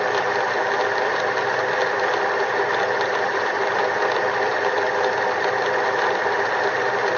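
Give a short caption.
Steady, unchanging soundtrack drone: a dense, even hum of many held tones that neither rises nor falls.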